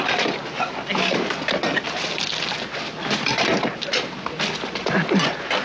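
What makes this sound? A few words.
digging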